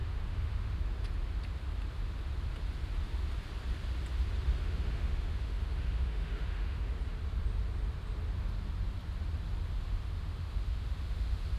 Mittags am kleinen Seeteil nahe zweier stark befahrener Strassen.
Verkehrsrauschen und eine Windböe in den Bäumen.
soundmap nrw: topographic field recordings & social ambiences
hofgarten, see an heinrich heine allee, 21 August, 10:57